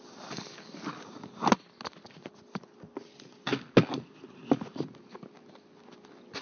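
Handling noise: scattered knocks and rustles, loudest about one and a half seconds in and again around three and a half seconds in, as things are picked up and moved about by hand.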